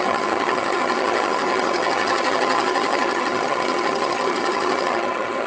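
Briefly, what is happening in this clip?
Drill press spinning a small end mill that is milling into steel roll-cage tubing, which the owner suspects is hard DOM tubing: a loud, steady cutting noise with the motor's hum.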